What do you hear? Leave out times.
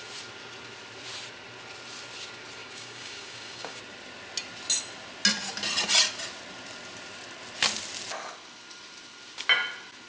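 Diced potatoes sizzling in a frying pan while a utensil scrapes and stirs them.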